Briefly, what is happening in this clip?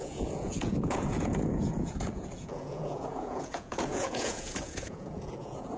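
Skateboard wheels rolling over rough asphalt in several runs, with sharp pops of the tail striking the ground and clacks of the board landing as ollies are attempted.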